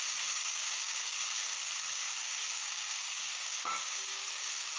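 Chopped vegetables and onions sizzling steadily in hot oil in an aluminium pressure pan, with one sharp knock of the metal spatula against the pan near the end.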